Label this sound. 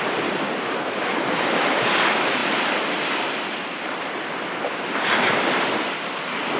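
ocean waves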